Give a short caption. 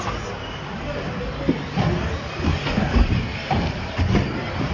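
Electric 1/10-scale 2WD RC buggies racing on an indoor track, a steady mix of motor and tyre noise with a few short thumps, under background voices.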